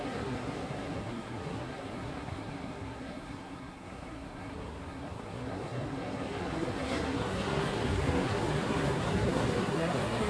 Santa Barbara, CA 93106美国 - The sound of the sea waves
I recorded the sound of the sea waves during afternoon. There was no high winds during that time. I used the Tascam DR-40X to record the sound.
California, USA, 18 October 2019, 14:30